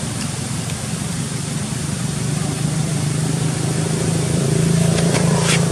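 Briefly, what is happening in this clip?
A steady low engine-like hum.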